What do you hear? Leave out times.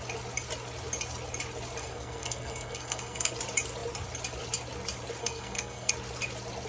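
Liquid being poured from a cup into a saucepan of cheese-sauce roux while a wire whisk stirs it.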